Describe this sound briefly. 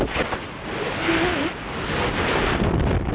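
Freefall wind rushing and buffeting the camera's microphone during a tandem skydive.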